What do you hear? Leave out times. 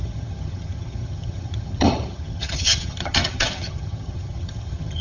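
A few light clicks and taps as a small plastic bottle of acrylic paint is handled and set down on a tiled counter.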